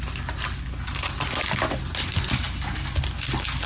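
Trading cards being handled and set down on a playmat: scattered light clicks and taps of card stock, busier about a second in and again near the end.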